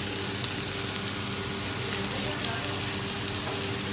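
Chicken masala sizzling on a hot flat griddle, a steady crackling hiss, over a steady low hum.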